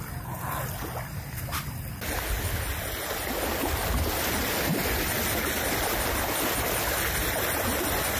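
Small waves lapping on a sandy lake shore, with wind on the microphone. The sound gets louder from about one and a half seconds in.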